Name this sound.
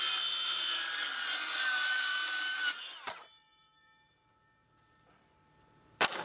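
circular saw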